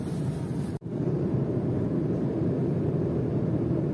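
Cabin noise of a jet airliner in flight: a steady, loud low rushing hum. It breaks off for an instant about a second in.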